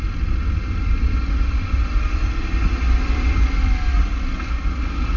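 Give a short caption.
2015 Mitsubishi Mirage's three-cylinder engine idling steadily, heard from underneath the car by the exhaust downpipe and transmission.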